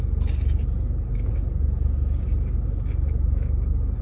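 A bite into a crispy spicy chicken nugget crunches about half a second in, followed by quieter chewing clicks, over a steady low hum.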